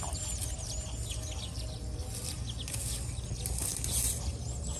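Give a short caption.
Bare feet splashing a few times through shallow muddy water.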